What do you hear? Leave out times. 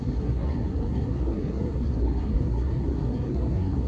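Cabin noise of an Airbus A320neo (A320-271N) in flight, heard from a window seat beside its Pratt & Whitney PW1127G geared turbofan: a steady deep rumble of engine and airflow with a faint, steady whine above it.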